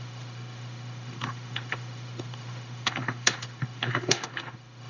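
Computer keyboard typing: a few scattered keystrokes, then a quick run of keystrokes from about three seconds in, stopping just before the end, over a steady low hum.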